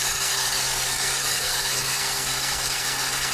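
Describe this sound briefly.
Turbocharged Toyota Avanza running at speed: a steady engine drone under a wide hiss of road and wind noise, with a thin high whistle that rises and falls.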